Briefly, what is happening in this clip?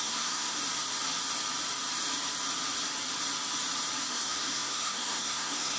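Sawmill machinery running steadily: a constant hiss with a steady hum.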